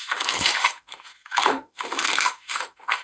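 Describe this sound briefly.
Pink 'vinyl' (plastic-bag texture) slime being pressed, folded and squeezed by fingers.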